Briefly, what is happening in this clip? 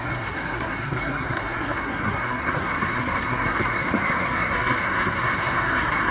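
HO scale model diesel locomotive running toward the camera with its train. Its motor and wheels on the track make a whine that glides up and down in pitch and grows steadily louder as it nears.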